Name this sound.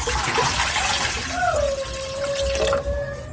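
pouring water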